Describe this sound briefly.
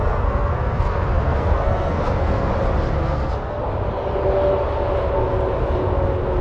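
Large diesel truck engine idling steadily: a low, even rumble with a faint hum above it.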